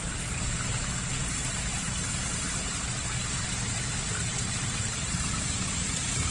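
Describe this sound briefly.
Small backyard pond waterfall splashing steadily into the koi pond.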